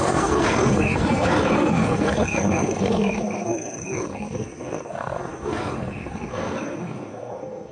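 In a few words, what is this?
lion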